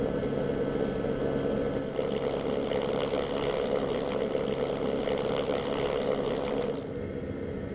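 Engines running steadily, a constant hum with a brighter, rougher layer on top from about two seconds in until near the end.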